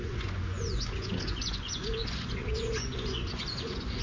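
Doves cooing, a string of short low coos, with small birds chirping in quick high notes from about a second in.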